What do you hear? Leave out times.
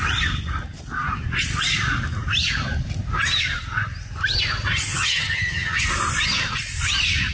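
A troop of long-tailed macaques calling.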